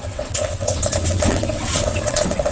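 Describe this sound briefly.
Covered pot simmering on a lit LPG stove burner: continuous crackling and bubbling over a steady hum.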